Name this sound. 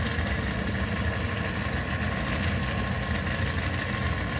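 car engine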